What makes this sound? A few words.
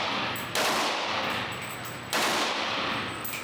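rifle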